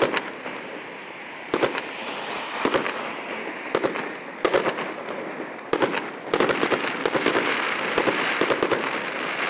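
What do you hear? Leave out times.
Aerial fireworks going off: many sharp bangs at irregular intervals over a continuous hiss from the burning shells.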